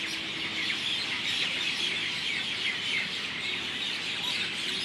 B, West End Colony, Block D, Moti Bagh, New Delhi, Delhi, India - 04 Common Myna everyday board meeting
Evening hordes of birds, finding its place on trees.
Zoom H2n + Soundman OKM
12 January